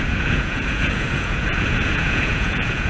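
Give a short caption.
Steady wind buffeting the microphone, with sea water washing against the jetty rocks below. A steady high-pitched hum runs underneath.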